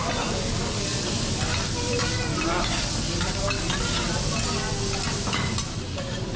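Food sizzling on a hot teppanyaki griddle, with scattered clicks and scrapes of metal spatulas working on the plate.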